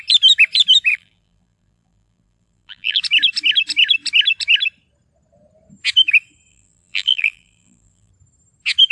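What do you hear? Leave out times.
Sooty-headed bulbul calling.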